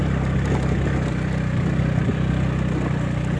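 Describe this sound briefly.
Antoq 125 scooter engine running steadily under way on a rough dirt track, with a few light knocks as the scooter goes over bumps.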